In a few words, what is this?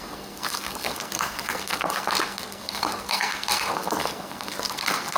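spoon stirring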